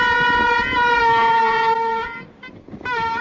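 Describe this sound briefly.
Mountain-bike disc brakes (SRAM Code R) squealing in pitched bursts as the rider brakes.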